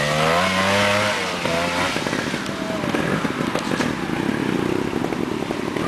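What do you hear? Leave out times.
Two-stroke 250cc single-cylinder engine of a TRS One trials motorcycle being ridden.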